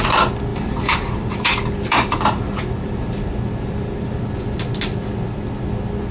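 Clear adhesive tape pulled from a desk tape dispenser and torn off, a quick series of short rips and clicks over the first two and a half seconds, then a couple of softer clicks about five seconds in as the tape is pressed around a small plastic test dish to seal its lid.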